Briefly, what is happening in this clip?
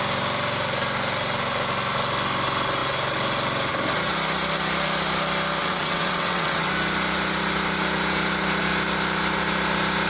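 Hydraulic log splitter's 6.5 hp engine running steadily.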